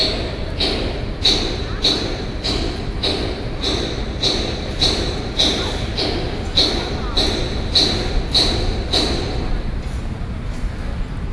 Taipei, Taiwan - In the e-mall outside
Zhongzheng District, Taipei City, Taiwan, October 2012